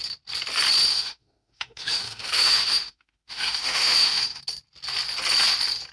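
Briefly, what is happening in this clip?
Freshly printed, dried metal crown bottle caps stripped by hand off perforated drying boards and showering into a plastic basin of caps.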